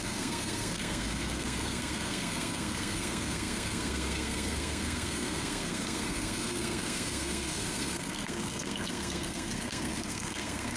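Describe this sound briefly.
Tofu blocks frying in hot oil in a wok.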